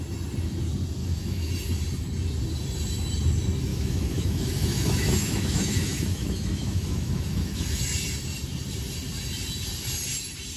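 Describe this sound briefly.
Freight train cars rolling past on steel rails: a heavy rumble and clatter of wheels on track.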